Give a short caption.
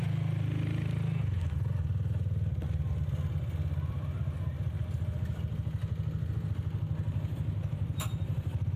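Motorcycle engine of a tricycle (motorcycle with passenger sidecar) running steadily on the move, heard from inside the sidecar as a loud, low pulsing drone.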